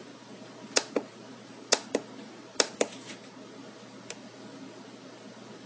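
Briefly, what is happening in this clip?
Small push-buttons on an Eachine VR D2 Pro FPV headset clicking as its menus are stepped through: a few clicks in pairs.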